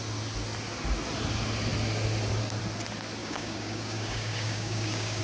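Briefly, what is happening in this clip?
Steady low mechanical hum of a small room.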